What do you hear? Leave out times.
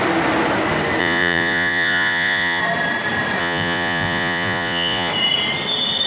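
Electric-hauled passenger train running into a station: the rumble of the locomotive and coaches passing.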